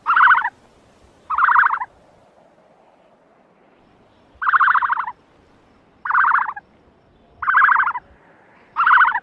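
A bird giving six short rattling calls, each about half a second long, at uneven intervals.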